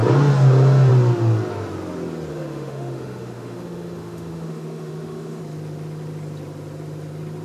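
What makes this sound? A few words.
car engine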